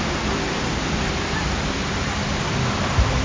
E Randolph St, Chicago, IL, USA - Street Level Fountain
Walking the length of the Aon fountain at street level looking into the sunken plaza